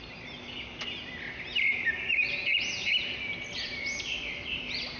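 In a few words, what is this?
birds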